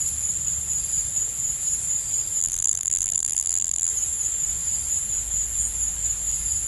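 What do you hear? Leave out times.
Insects trilling in a steady, high-pitched chorus.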